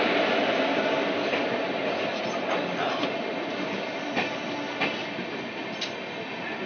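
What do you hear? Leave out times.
A train running at speed, heard from the open door of a moving passenger coach.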